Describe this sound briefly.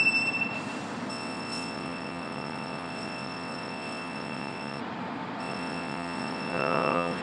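Steady background rumble of a freight train drawing near but not yet in view.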